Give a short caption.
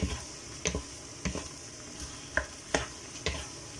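Ground pork frying in a pan with a steady sizzle, while two wooden spatulas stir and toss the meat, knocking and scraping against the pan in irregular strokes.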